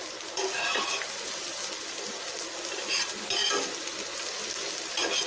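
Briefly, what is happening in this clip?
Sliced boiled eggs sizzling in oil on a dosa tawa.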